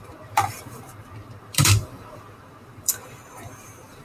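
Three short, sharp clicks at a computer, a little over a second apart, the middle one the loudest.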